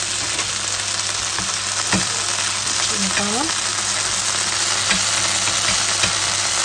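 Pork cutlets frying in butter and olive oil, a steady sizzle with small spits and crackles, over a steady low hum.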